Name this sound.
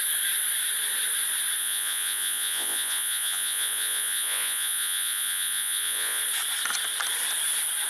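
frog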